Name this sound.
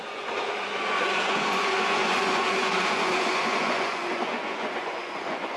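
train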